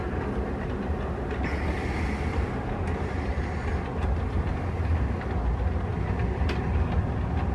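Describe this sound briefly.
HO-scale model train, an Amtrak P40 locomotive and Amfleet coaches, running steadily through a curve: a low motor hum and the rolling of wheels on the rails, with a few faint clicks.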